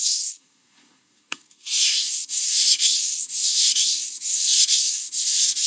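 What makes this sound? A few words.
knife sharpening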